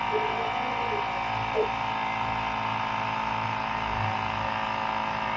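Built-in air compressor of an M-Triangel M1 Pro bubble remover running with a steady hum as it pressurises the chamber. Near the end it cuts off suddenly: the machine has reached its set pressure of 6 and shut off automatically.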